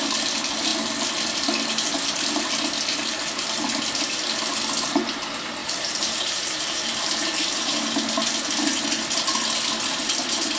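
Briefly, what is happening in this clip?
Bathroom faucet running steadily, its thin stream splashing into the sink basin and around cupped hands.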